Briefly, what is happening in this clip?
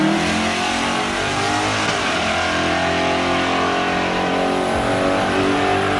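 Twin-turbo LSX V8 of a Chevrolet Caprice Landau accelerating hard down a drag strip, its note climbing in pitch and dropping back at each gear shift as it pulls away.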